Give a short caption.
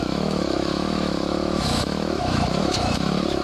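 2010 Yamaha WR250R's single-cylinder four-stroke engine running under load, the revs rising and falling with the throttle, with occasional knocks and rattles from the bike on the dirt trail.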